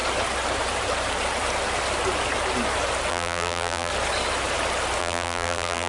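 Steady rush of muddy floodwater pouring down a hillside, an even unbroken hiss of water.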